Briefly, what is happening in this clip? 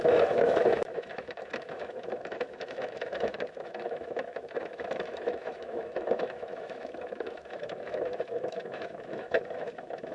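Creek water moving past a camera held underwater: a muffled, steady rush covered with many small clicks and ticks.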